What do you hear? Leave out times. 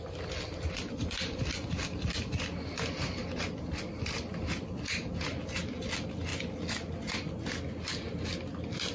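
Seasoning being shaken from a small hand-held spice container over a cheese-topped pizza.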